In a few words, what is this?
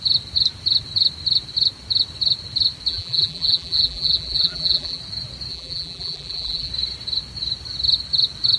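insect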